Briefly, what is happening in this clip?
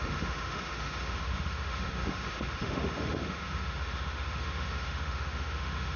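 Truck crane's engine idling steadily while holding a load, with a constant high whine over the low hum. A few short knocks or clanks are heard now and then.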